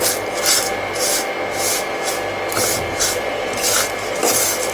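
Wooden spatula stirring and scraping seeds and desiccated coconut around a dry pan, a rhythmic rasping at about two strokes a second, as the spices are dry-roasted.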